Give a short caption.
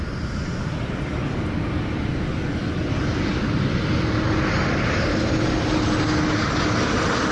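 An airliner flying overhead.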